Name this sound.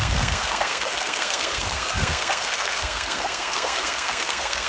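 river water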